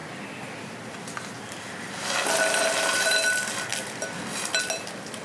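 Boiled corn kernels poured into a glass bowl about two and a half seconds in, rattling in for a second or so with the glass ringing, then a few light clinks of kernels against the glass.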